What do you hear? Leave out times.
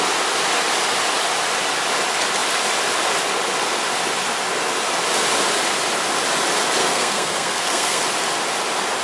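Sea waves breaking and washing over shoreline rocks.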